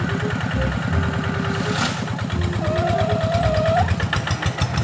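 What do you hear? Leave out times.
Single-cylinder diesel engine of a two-wheel hand tractor running with a steady chugging.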